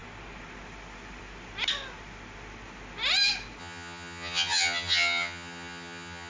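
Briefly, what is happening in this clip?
Pet parakeets, an Alexandrine and a rose-ringed, giving short shrill calls that slide down in pitch.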